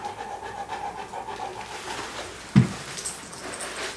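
Large dog panting steadily, with a single thud about three seconds in.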